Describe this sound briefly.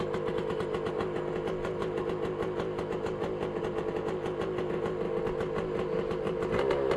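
Early-1980s Yamaha YZ250's water-cooled single-cylinder two-stroke engine idling steadily.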